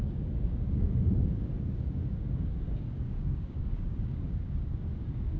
relámpago lightning lluvia rain
había una tormenta eléctrica por mi casa y de los varios audios que grabe uno es este
rayo, rumble, strike, thunder, weather